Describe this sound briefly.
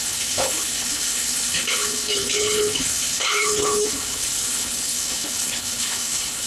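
Carp tail pieces sizzling steadily as they brown in hot oil in a wok.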